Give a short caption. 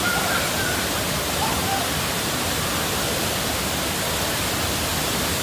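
Waterfall plunging down a rock face into its pool: a steady, even rush of falling water.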